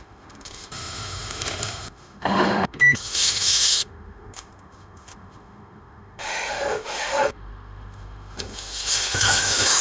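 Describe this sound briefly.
A string of short cooking sounds cut one after another.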